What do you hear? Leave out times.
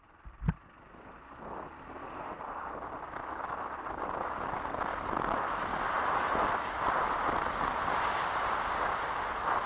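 Kawasaki KLR650 ridden along a gravel track, heard through the rider's helmet camera: a rush of wind and tyre noise with small clicks of stones, growing louder as the bike gathers speed.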